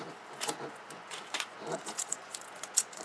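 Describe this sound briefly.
A plastic push-pop toy tube and its plastic wrapping being handled and opened: irregular crinkles, clicks and scrapes, with a few louder knocks.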